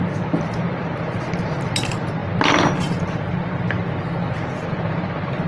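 Small metal parts of a dismantled dry cell clinking: a light click, then a louder short metallic clatter about two and a half seconds in, over a steady low hum.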